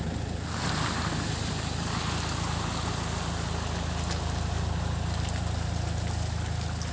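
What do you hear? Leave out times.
Karsan Jest+ minibus engine running as the minibus drives slowly past on a slushy, snowy road, with tyre noise on the wet surface.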